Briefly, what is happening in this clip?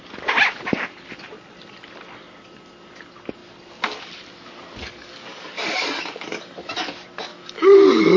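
A man's strained vocal noises while trying to chug a drink: scattered clicks and breaths.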